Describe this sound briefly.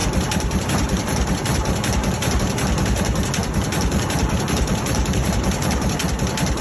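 Rumely OilPull Type E tractor's big two-cylinder engine running steadily, an even beat of firing strokes throughout.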